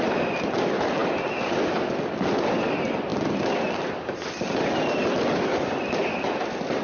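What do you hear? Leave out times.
A continuous barrage of New Year's fireworks: dense crackling and bangs overlapping without a break.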